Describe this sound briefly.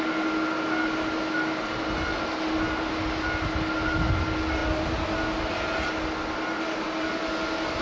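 Boeing 787-9 airliner's jet engines running steadily on the runway, a continuous noise with an unchanging hum, while gusty wind rumbles on the microphone.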